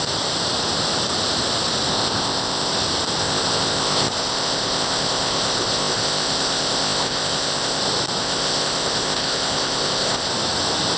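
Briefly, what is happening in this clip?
Steady radio receiver static: an SDRplay RSP1 software-defined radio in upper-sideband mode near 436.7 MHz, giving even band noise.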